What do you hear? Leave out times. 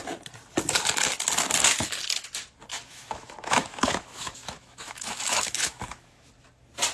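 Plastic wrapping of a trading-card hanger box crinkling and tearing as the box is opened and the cards unwrapped: a few light clicks.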